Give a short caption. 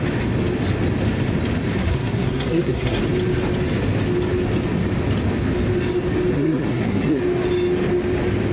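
Freight train of open-top coal cars rolling past on a curve: a steady rumble of wheels on rail, with a steady low tone that comes and goes and a few faint clicks.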